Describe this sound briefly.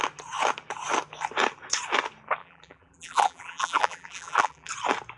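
Block ice coated in matcha powder being bitten and chewed.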